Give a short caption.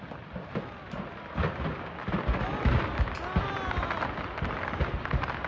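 A stockpile of commercial-grade fireworks exploding.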